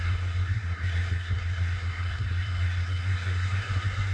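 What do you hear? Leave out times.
A racing kart's engine, heard from a camera mounted on the kart itself, running hard and steadily lap after lap.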